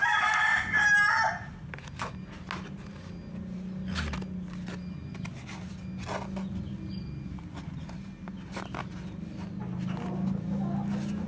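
A rooster crows once, loudly, for about a second and a half at the start. After that come scattered light clicks and taps as the parts of a black plastic welding mask are handled and snapped together.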